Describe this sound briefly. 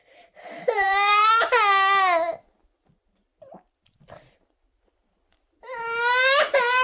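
A toddler about two and a quarter years old crying in drawn-out wails.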